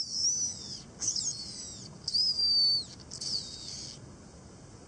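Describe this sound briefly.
High-pitched squeaks made by a person to lure a fox closer.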